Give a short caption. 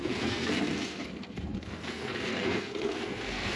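Wind buffeting the microphone and choppy water slapping against a small fishing boat's hull.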